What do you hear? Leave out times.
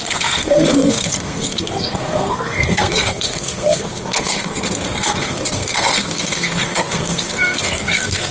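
Hands crushing and crumbling a dry sand-cement block: irregular gritty crunching and crackling with scattered sharp snaps, and grit falling onto a sand pile.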